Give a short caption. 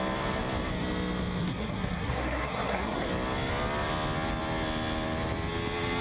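2009 Yamaha R1's crossplane inline-four engine pulling hard at racing speed.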